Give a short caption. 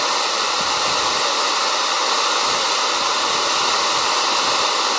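Steady rushing and splashing of a thin waterfall pouring onto rock and into a pool.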